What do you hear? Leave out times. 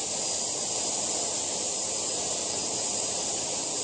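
JetCat PHT2 model-helicopter turboshaft turbine running steadily, a high whine over a rushing exhaust noise.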